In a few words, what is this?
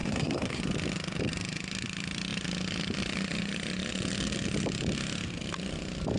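dirt bike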